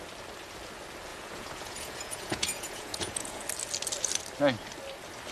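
Steady rain falling, with a quick run of small metallic clicks and rattles through the middle.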